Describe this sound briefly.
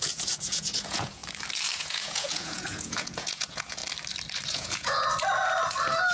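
Plastic wrapping crinkling and rustling as packed parts are handled.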